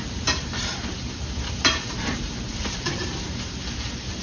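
Hash browns of diced potatoes, radishes and onion sizzling as they fry in bacon grease in a skillet. A spoon stirs them, scraping and clinking against the pan a few times.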